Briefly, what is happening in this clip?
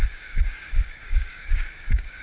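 A runner's footfalls on pavement.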